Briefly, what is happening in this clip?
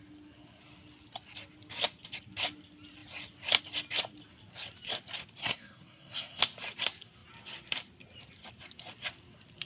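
A large katla fish head being cut apart with a blade.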